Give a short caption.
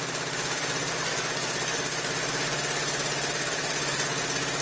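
Honda ATC 185S three-wheeler's air-cooled single-cylinder four-stroke engine running steadily at idle after a cold start, with a fast, even beat.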